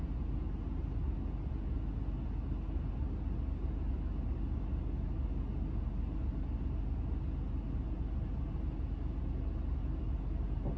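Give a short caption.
Steady low engine and road rumble heard inside a city bus cabin as it moves slowly in heavy traffic.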